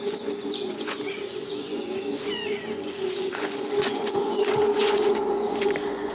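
Small birds chirping, many quick high notes that fall in pitch, over a steady low hum, with a few sharp clicks.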